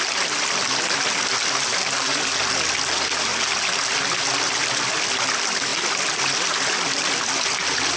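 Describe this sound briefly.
Steady rushing water like a flowing stream, unbroken throughout.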